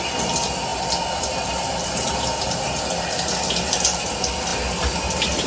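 Shower running steadily, its spray hitting a person's body and the tiled stall, with scattered splashes.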